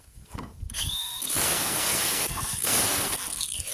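A handheld power tool winding up about a second in and cutting across a sheet-steel downpipe, a dense grinding noise with a steady high whine, then winding down with a falling pitch near the end.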